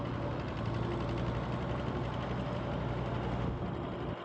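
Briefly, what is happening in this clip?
Two-wheel walking tractor's single-cylinder diesel engine (Kubota RT140) running steadily under load while plowing wet paddy mud. Its pitch and tone change abruptly a few times.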